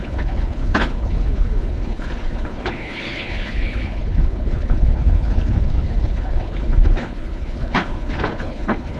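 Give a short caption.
Scattered sharp knocks and slaps from a group of students performing a karate routine on a stage, over a steady low rumble and background voices.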